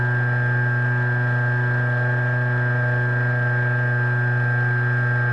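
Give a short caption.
FPV model airplane's motor and propeller, picked up by the onboard camera, running at a constant throttle with one even-pitched drone.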